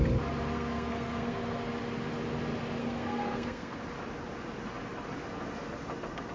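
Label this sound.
street ambience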